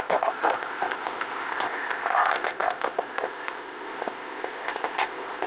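Hands handling a Tele-Vision flip clock's case: scattered light clicks and knocks, with a denser run of clicking and scraping about two to two and a half seconds in.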